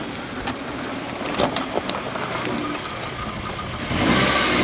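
Suzuki Grand Vitara 4x4 creeping over a rutted dirt trail, its engine running low while the tyres crunch over soil and stones with scattered small knocks. The noise grows louder about four seconds in.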